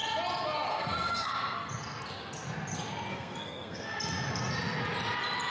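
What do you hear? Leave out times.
Voices of players and spectators echoing in a large gymnasium, with a basketball bouncing on the hardwood court now and then.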